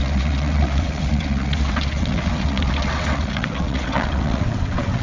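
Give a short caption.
Demolition excavators' diesel engines running steadily.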